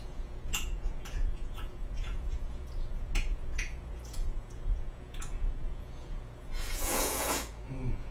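Close-miked eating of spaghetti: chewing and lip smacks making a string of short wet clicks, then, about six and a half seconds in, a loud slurp of noodles lasting about a second.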